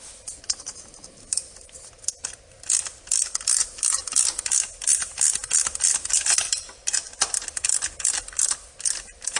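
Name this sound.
ratchet wrench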